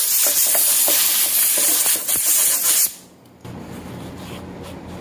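Compressed-air blow gun giving a steady hiss for about three seconds as it blows dirt off a fuel tank's pump retaining ring, then cutting off suddenly. A few faint clicks follow.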